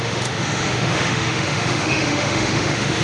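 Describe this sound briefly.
Street traffic dominated by motorbike engines running.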